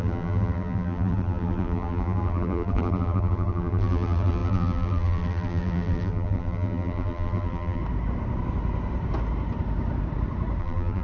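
Motorcycle engines running at low speed, a steady low rumble from the bike carrying the camera and the bikes around it.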